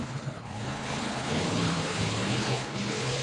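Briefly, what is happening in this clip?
Monster truck engine revving hard.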